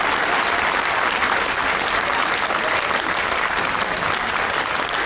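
A theatre audience applauding, dense steady clapping that starts to thin out into separate claps near the end.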